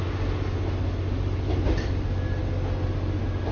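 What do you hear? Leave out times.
KiHa 47 diesel railcar under way, heard from inside the car: a deep, steady engine drone with the rumble of the running train and a few sharp knocks from the wheels over rail joints.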